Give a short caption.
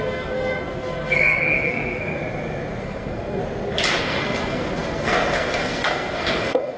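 Ice skates scraping and stopping on the ice.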